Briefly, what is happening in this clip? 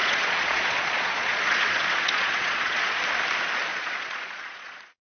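Large audience applauding in an auditorium.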